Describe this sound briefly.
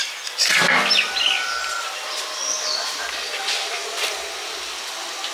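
Spoon scraping and clinking against a metal kadai as cooked greens with fish head are scooped into a bowl.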